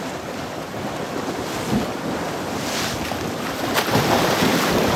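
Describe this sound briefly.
Sea waves washing against the shore with wind buffeting the microphone.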